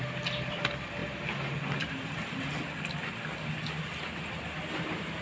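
Close-up eating by hand: scattered short wet mouth clicks and chewing sounds over a steady low hum and hiss.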